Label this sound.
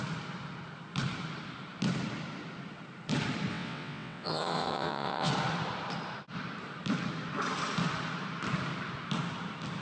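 basketball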